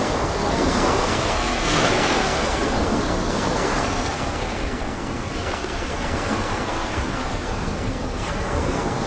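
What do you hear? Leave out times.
Sea waves washing onto a beach, the surf swelling and easing several times, with wind rumbling on the microphone.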